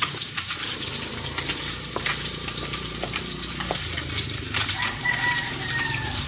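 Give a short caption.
Light clicks and taps of a spoon and fingers against a bowl and plates while eating.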